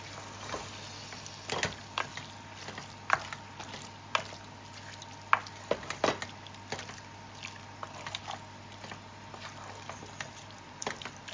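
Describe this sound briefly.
A spoon stirring and turning raw chicken pieces through spiced onions in a metal pan, with irregular clicks and knocks as it hits the pan. A steady low hum runs underneath.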